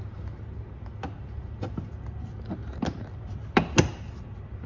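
Scattered light clicks and taps of a plastic rock guard being pressed against the fender and seated into its mounting tabs in the wheel arch, the two loudest close together about four seconds in. A steady low hum runs underneath.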